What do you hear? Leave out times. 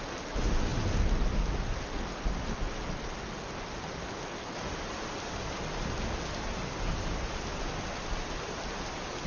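Steady rain with thunder.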